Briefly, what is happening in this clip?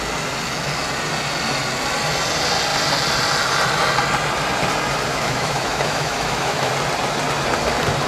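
00 gauge model trains, among them a Lima Class 59 diesel model, running over the track.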